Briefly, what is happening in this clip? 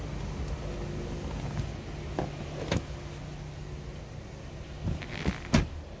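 A car idling steadily with a low hum, with a few sharp clicks and knocks from handling around the body and door.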